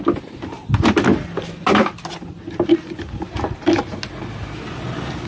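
Handling noises from washing-machine wiring and plastic parts: a few separate clicks and knocks as wire connectors are pushed back onto a switch's terminals, over a faint steady low hum.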